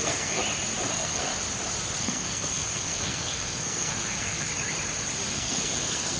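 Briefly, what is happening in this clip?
Tropical forest ambience: a steady high-pitched insect drone with scattered short bird chirps.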